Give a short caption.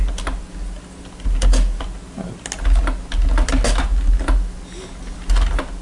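Typing on a computer keyboard: irregular keystrokes in short bursts with pauses between them.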